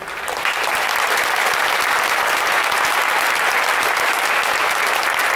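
Stadium crowd applauding, swelling up about half a second in and then holding steady.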